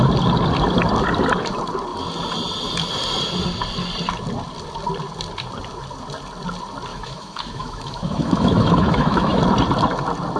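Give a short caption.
Scuba diver breathing through a regulator underwater.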